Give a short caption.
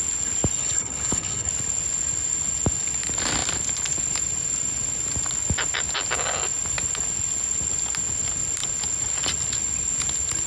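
Parrots moving and pecking among dry branches and leaf litter: scattered light clicks and scratches, with a few brief squawks.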